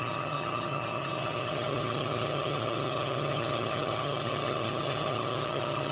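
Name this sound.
drill press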